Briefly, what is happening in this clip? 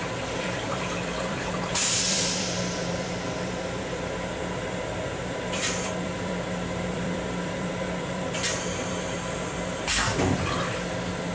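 Steady hum of a moving M7 electric railcar heard inside its restroom.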